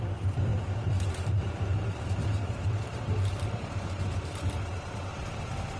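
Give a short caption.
Military fighter jets' engines running on the runway.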